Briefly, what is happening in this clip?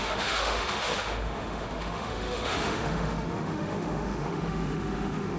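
Steady low drone of heavy demolition machinery running, with wind rumbling on the microphone and a few scattered clanks and crunches.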